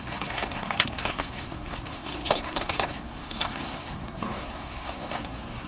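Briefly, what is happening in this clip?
Plastic bubble wrap crinkling and crackling as it is pulled off a wrapped porcelain piece by hand.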